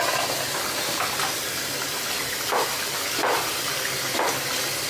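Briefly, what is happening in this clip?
Kitchen tap water running steadily onto peeled shrimp in a perforated metal strainer, rinsing off the marinade, with several sharp metal clinks and knocks of the strainer against the stainless steel sink and faucet.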